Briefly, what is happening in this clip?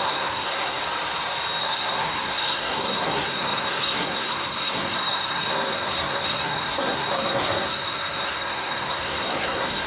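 Knocks and clatter of a rusted metal garden butterfly being handled on a wooden workbench.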